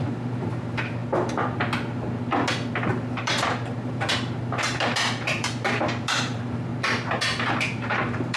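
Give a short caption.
LG Mega Capacity clothes dryer running with a steady low hum.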